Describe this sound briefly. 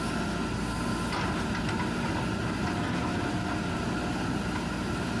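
JCB backhoe loader's diesel engine running steadily while the backhoe digs.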